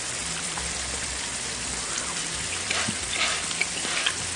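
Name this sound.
fork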